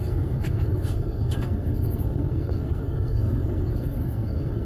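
Outdoor field ambience: a steady low rumble with a few faint soft clicks in the first couple of seconds and faint insect chirping, likely crickets.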